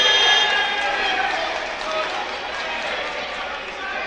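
Basketball arena ambience: crowd murmur and a ball being dribbled on the hardwood court. A high, steady tone ends about half a second in, and the crowd noise slowly fades.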